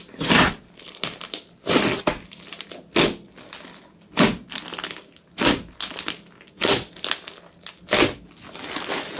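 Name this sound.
slime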